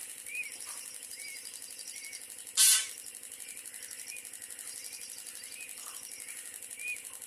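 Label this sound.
peafowl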